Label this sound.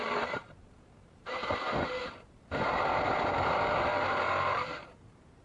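jigsaw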